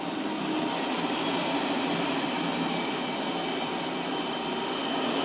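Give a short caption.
Freight train passing.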